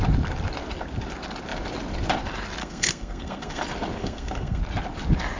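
A metal spoon scraping and clicking against the inside of a metal camp pan as it stirs a thick, sticky mix of sweet adzuki beans and mochi. There are irregular sharp clinks, over a low steady rumble.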